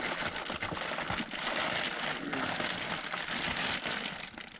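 Plastic carrier bag rustling and crinkling as hands rummage through it for army ration packs, the rustle easing off near the end.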